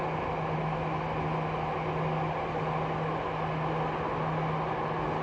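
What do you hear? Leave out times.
Steady running noise heard from inside a Jakarta MRT train car: a broad rumble from the moving train with a constant low hum.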